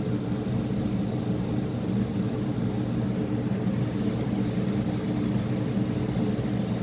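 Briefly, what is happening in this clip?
A steady machine hum with a low drone made of several held tones, slowly growing a little louder.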